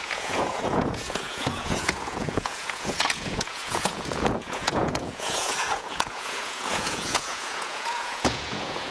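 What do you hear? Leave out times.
Ice skate blades scraping and carving on the ice, heard close up from a skater's helmet, with many sharp clacks of sticks and puck throughout and voices calling out now and then.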